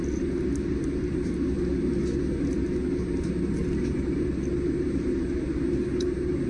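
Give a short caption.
Steady low rumble of an airliner's jet engines and airflow heard inside the cabin while the plane taxis, holding an even level with no spool-up.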